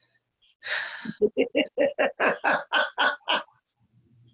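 A woman laughing: a breathy intake about a second in, then a quick run of about ten short 'ha' pulses that stops about three and a half seconds in.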